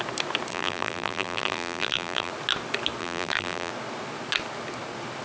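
Small handling clicks and taps from long acrylic nails, a nail polish bottle's brush cap and a plastic swatch stick: a patter of faint ticks, then a handful of sharper clicks between about one and a half and four and a half seconds in.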